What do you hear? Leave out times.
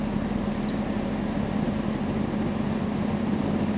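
Steady drone of a ferry's engines and machinery heard from the deck: a strong low hum over an even wash of noise, unchanging throughout.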